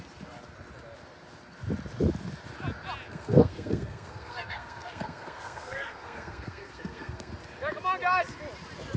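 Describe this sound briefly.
Players' shouts carrying across an open field.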